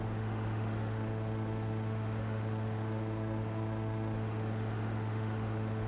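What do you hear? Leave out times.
Ranger gyrocopter's engine and pusher propeller running steadily in flight: a constant low hum with overtones, over a rush of air in the open cockpit.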